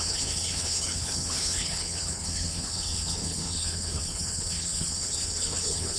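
Steady high-pitched chirring of insects, with a low steady hum underneath.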